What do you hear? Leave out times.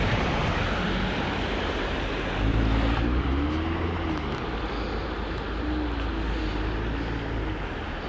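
Cars driving through a flooded street, their tyres pushing a rushing spray through standing water.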